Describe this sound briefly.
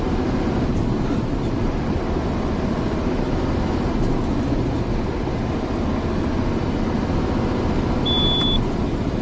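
Steady road and engine noise inside a car's cabin while cruising on an expressway.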